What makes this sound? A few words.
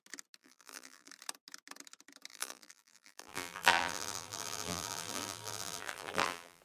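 keyboard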